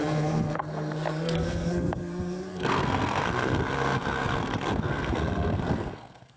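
Twin-cylinder glow engine of a model airplane, with a glow-plug igniter on its head, running very close up with a few clicks. About three seconds in it gets louder with rising pitch. Around six seconds in the sound drops away to near quiet, then comes back sharply just before the end.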